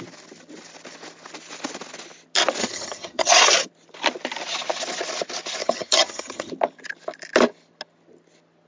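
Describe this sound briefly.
Metal hydraulic filter parts from a 1971 Bobcat M600, the steel canister and perforated filter element, handled on a wooden workbench: scattered metallic clinks and knocks, with rustling from a shop rag.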